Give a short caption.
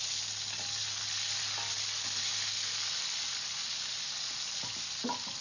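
Chopped shallots, garlic, tomato and chili frying in hot oil in a steel wok.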